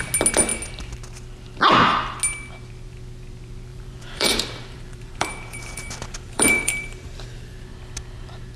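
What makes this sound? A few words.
dog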